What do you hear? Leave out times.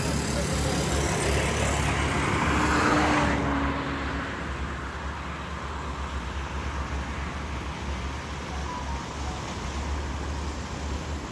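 Road-traffic rumble on a bridge, with vehicles passing.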